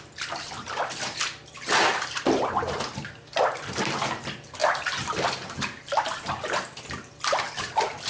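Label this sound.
water sloshing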